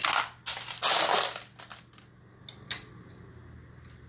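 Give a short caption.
Dillon RL550B progressive reloading press being worked through .223 rounds: metallic clinking of brass cases picked from a bin and set into the shell plate, with clacks of the press cycling.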